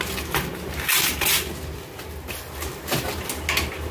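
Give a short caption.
Scattered knocks, clicks and taps as cabinet panels and parts are handled and fitted during flat-pack assembly.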